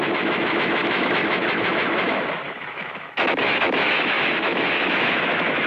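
Rapid, continuous gunfire from several weapons in a firefight, shot after shot in quick succession. It dips briefly about two and a half seconds in, then resumes abruptly at full loudness.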